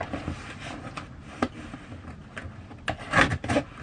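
Cardboard shipping box being handled and opened: scraping and rubbing on the cardboard, then a louder ripping noise a little after three seconds in as a strip is pulled off the box's flap.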